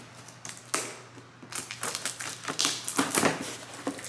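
Cardboard shipping box being worked open by hand: irregular taps, scrapes and tearing of cardboard and packing tape.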